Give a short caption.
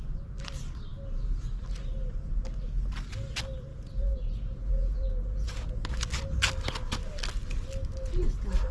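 Footsteps on brick paving and loose gravel.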